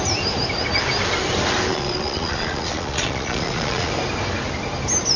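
A small songbird gives a short, high-pitched phrase of quick falling chirps, once at the start and again about five seconds later, over a faint steady hiss of light rain.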